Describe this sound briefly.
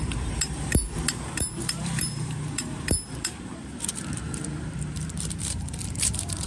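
Zippo lighter's hinged lid flicked open and snapped shut over and over.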